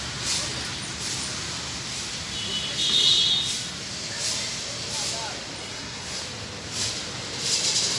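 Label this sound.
broom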